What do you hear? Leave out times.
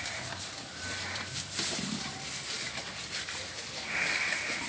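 A cow and a young calf feeding on fresh-cut grass: rustling and crunching of grass.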